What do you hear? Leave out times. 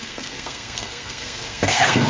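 Spicy pickled-chili and pepper topping spooned over a braised beef head.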